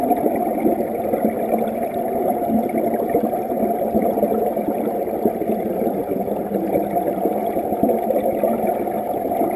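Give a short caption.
Muffled rush of flowing stream water heard through an underwater camera's housing.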